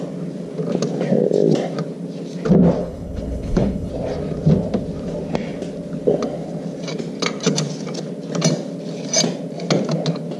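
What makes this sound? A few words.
oil filter pliers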